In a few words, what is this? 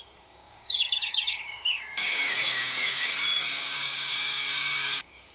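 angle grinder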